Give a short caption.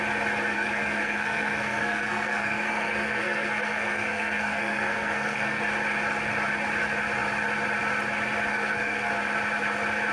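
Electric countertop blenders whirring steadily as they mix fruit shakes, a constant motor whine.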